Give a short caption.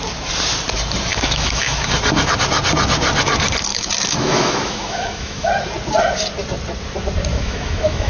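Hand-work with a thin brass sheet and a paper template on a steel plate: scattered sharp taps and clicks of the metal being set down and handled, with stretches of paper and tape rustling.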